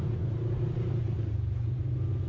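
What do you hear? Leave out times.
Polaris RZR side-by-side engine running steadily at trail speed, heard from inside the cab.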